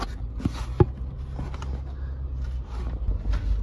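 A cardboard takeaway box being handled and opened: a few light taps and scrapes, the sharpest about a second in, over a low steady hum.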